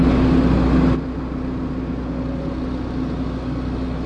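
JCB JS220 excavator's diesel engine running steadily with a held hum. About a second in the sound drops suddenly to a quieter, duller level and stays steady.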